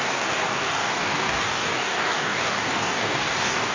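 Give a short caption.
Steady monsoon rain falling, a dense, even hiss with no distinct drops standing out.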